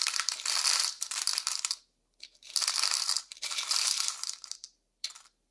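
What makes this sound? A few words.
metal pins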